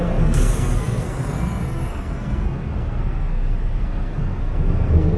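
City bus running close by in heavy road traffic, giving a sharp hiss of air at the start and another about half a second in, typical of its air brakes. Low traffic rumble underneath, swelling again near the end.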